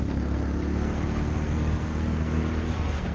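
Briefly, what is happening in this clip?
Briggs & Stratton LO206 single-cylinder four-stroke kart engine running on track, heard on board.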